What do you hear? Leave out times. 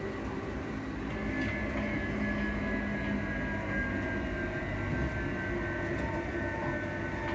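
Alstom electric train running, heard from inside the passenger carriage: a steady rumble of wheels on track under the hum of the traction equipment's cooling fans.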